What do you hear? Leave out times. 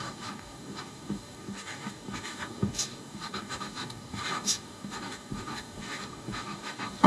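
Black marker writing on paper in short, faint strokes.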